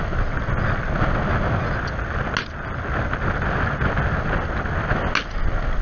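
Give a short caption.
A large flock of snow geese calling continuously overhead, a dense chorus of honking. Several sharp cracks cut through it at irregular intervals, about five in all.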